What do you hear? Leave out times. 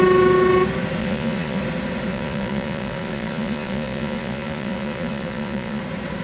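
Freight train of hopper wagons rolling past close by, a loud steady rumble of wheels on rails that gradually fades as it moves away.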